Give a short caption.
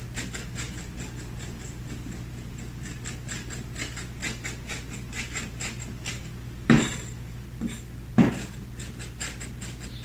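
Kitchen knife chopping herbs on a cutting board.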